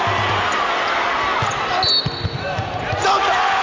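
Game sound from a basketball game in a gym: crowd noise with the ball bouncing on the hardwood floor, and a short high squeak about halfway through.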